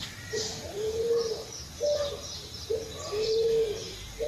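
A dove cooing in repeated three-note phrases: a short note, a long drawn-out one, then a short higher one, about every two seconds. Small birds chirp faintly behind it.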